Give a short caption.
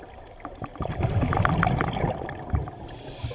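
Scuba diver breathing through a regulator underwater.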